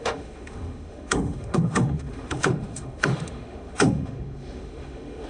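A run of about nine sharp, irregular knocks and clicks, the loudest about four seconds in.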